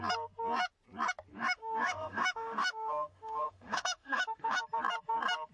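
Goose honks and clucks in a quick, loud run, about three or four calls a second, with a low hum underneath.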